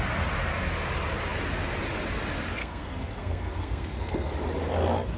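Road traffic passing on wet pavement: a steady hiss over a low rumble that drops off about two and a half seconds in.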